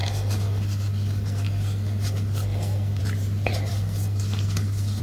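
Crochet hook drawing thick textile (T-shirt) yarn through stitches: soft scratchy rustling with a few faint light ticks, over a steady low hum.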